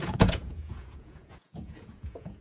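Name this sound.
knock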